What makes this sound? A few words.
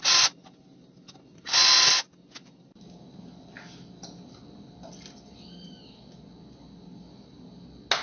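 drill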